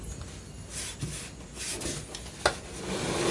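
Steel drum of a Speed Queen front-load dryer turned by hand, with faint scraping and rubbing and one sharp click about two and a half seconds in. The drum is binding and rubbing as it turns, the cause of the dryer's noisy spinning.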